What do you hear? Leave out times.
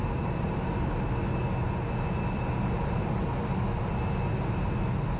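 Pilatus PC-6 Porter's engine and propeller heard close up from a camera on the airframe during the landing roll, with a heavy low rumble of wind on the microphone. Thin high whining tones slowly fall in pitch as the engine winds down.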